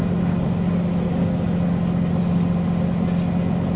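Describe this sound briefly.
JR Hokkaido KiHa 40 series diesel railcar idling: a steady low engine drone.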